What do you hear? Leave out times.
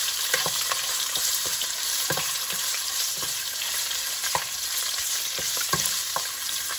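Sliced pork belly sizzling as it fries in hot oil in a pot, stirred with a wooden spoon that knocks against the pot now and then.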